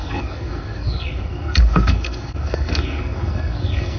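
An RV door lock handle being shoved into a tight door cutout: a few clicks, and a louder thump with knocks about one and a half seconds in as it is forced home. A bird calls twice in short falling chirps over a steady low outdoor rumble.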